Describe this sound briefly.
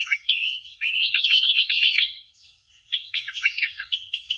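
Small caged songbirds singing almost without pause: long runs of rapid trills and warbling phrases, broken by a few short lulls.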